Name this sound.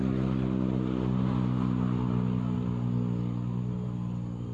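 engine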